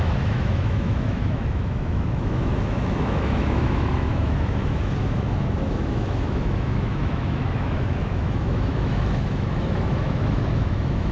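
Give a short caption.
Street traffic noise: a steady low rumble of engines, with several vehicles passing close by.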